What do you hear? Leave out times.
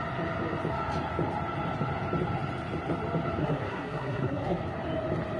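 JR East E233 series electric train running on the rails, heard from inside behind the driver's cab. A steady electric motor whine slowly falls in pitch as the train brakes into a station, over running noise with scattered light clicks from the wheels.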